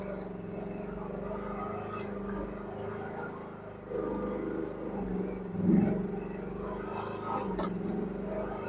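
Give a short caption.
Mini excavator engine running steadily as the machine works, heard from a distance.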